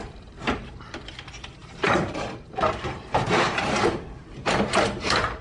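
A rubber radiator hose being worked by hand onto the outlet neck of an aluminium Koyorad radiator: several short bursts of rubbing and scraping, with a few sharp clicks near the end.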